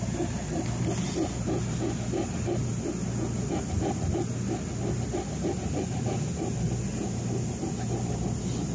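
Shar Pei close by, making a quick, even run of mouth or breath sounds, about three a second, that stops shortly before the end.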